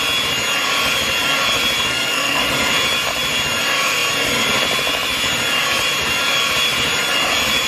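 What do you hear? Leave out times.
Electric hand mixer running steadily, its beaters whipping thick sweet potato pie filling in a bowl.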